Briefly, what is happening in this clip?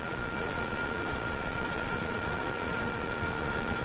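Ritewing Drak flying wing in cruise, heard through its onboard camera: the electric motor and pusher propeller run at a steady, unchanging pitch under a constant rush of air, with a thin high whine above.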